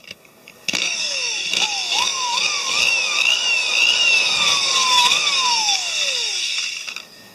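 Small electric drill with a fine bit drilling holes in thin brass sheet. The motor whine starts about half a second in, rises and dips in steps as the bit meets the metal, then falls away as the drill slows and stops near the end.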